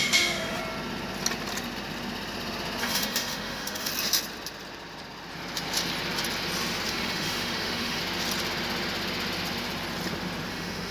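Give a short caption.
An engine running steadily nearby.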